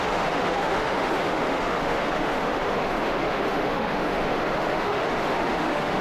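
Steady rushing of sea surf washing along the shore, an even noise with no distinct breaks.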